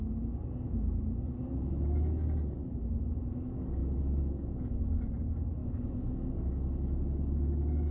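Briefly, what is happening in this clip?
Alexander Dennis Trident double-decker bus with a ZF automatic gearbox, heard from on board.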